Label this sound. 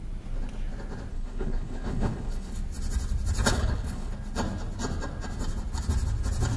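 kalimba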